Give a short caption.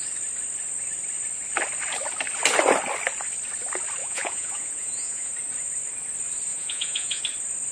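A steady, high-pitched chorus of insects, most likely crickets.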